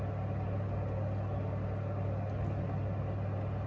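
A steady low hum with a faint even hiss behind it, unchanging throughout; the sprinkling of spices makes no distinct sound.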